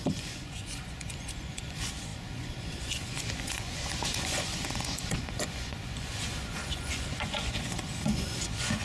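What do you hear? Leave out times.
Irregular sharp clicks and snaps of hard plastic as a car's rear seat bench retaining clip is handled and worked with pliers, with quieter handling noise between them.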